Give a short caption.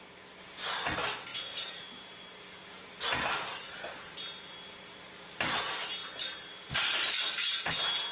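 Rubber bumper plates clanking on the steel loading pin of a belt squat machine as they are handled.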